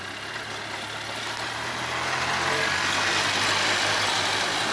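A motor vehicle driving up close: a steady low engine hum with tyre and road noise that grows louder to a peak about two and a half to three and a half seconds in, then eases off slightly.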